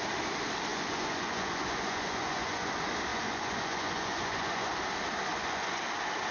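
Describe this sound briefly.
Electric freight train running past close below: a long line of freight wagons rolls by with a loud, steady rumble and rattle of steel wheels on the rails.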